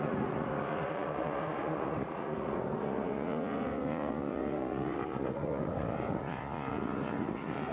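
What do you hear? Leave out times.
Engines of several propeller-driven aerobatic planes droning overhead in formation, their pitch slowly rising and falling as the planes move through the manoeuvre.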